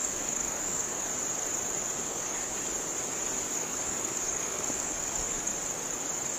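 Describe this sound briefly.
Steady chorus of insects: a continuous high-pitched shrill drone with no breaks, over faint background hiss.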